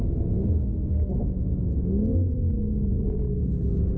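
Stage 2 tuned 2013 Audi TT RS's turbocharged five-cylinder engine under hard braking from about 180 km/h to 100 km/h, its revs rising twice, about a half and two seconds in, as it is shifted down.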